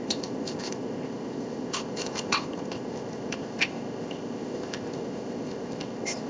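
A few short, sharp clinks and taps of a glass bottle, a drinking glass and cutlery, mostly in the first half, over a steady low hum.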